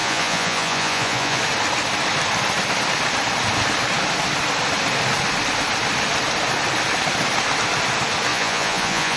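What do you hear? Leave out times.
Small waterfall pouring over rock: a steady, even rush of falling water.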